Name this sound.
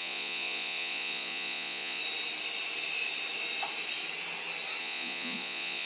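toy helicopter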